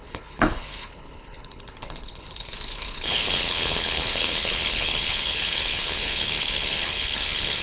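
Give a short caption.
Mission rear hub of a BMX bike clicking as the rear wheel is spun by hand.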